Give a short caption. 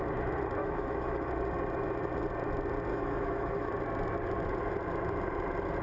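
Suzuki DL1000 V-Strom's V-twin engine running steadily on the move.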